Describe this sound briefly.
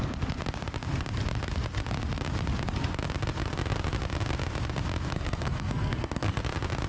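Aerial firework shells bursting in a rapid, continuous barrage of distant bangs and crackles, with many reports overlapping.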